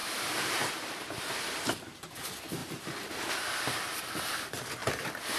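Clear plastic wrapping and cardboard packaging rustling and crinkling continuously as hands work inside the box, with a few soft knocks.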